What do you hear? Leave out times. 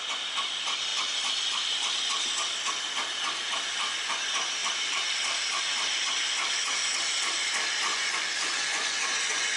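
Hunslet 0-6-0 saddle-tank steam locomotive approaching at low speed.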